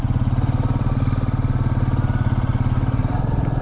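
Motorcycle engine running at a steady cruising speed, heard from the rider's seat, with a fast, even pulse.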